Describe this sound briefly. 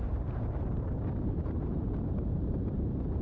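Freefall wind rushing over the camera's microphone: a steady, loud buffeting noise, heaviest in the low end.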